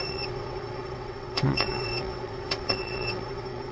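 Growatt 3000 W hybrid inverter's keypad beeping as its buttons are pressed: each press gives a small click and then a beep, three times, one short beep near the start and two longer ones about one and a half and two and a half seconds in. Two more clicks come near the end, over a steady low hum.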